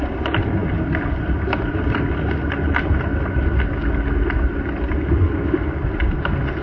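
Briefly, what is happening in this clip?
Underwater ambience heard through a submerged camera: a low rumble with scattered sharp clicks and crackles.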